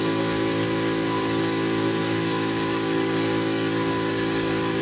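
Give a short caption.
Pressure washer running steadily, a constant whine over the hiss of water spraying from its surface cleaner onto brick pavers.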